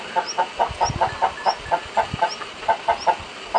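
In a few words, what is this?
chicken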